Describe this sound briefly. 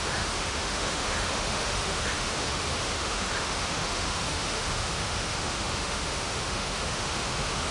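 Water spilling over a low dam spillway and crashing onto the rocks below, a steady, even rush of falling water.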